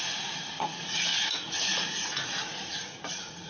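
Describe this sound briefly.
Steel ladle stirring potatoes and masala gravy in a steel pressure-cooker pot, scraping and clinking against the sides over a hiss of sizzling.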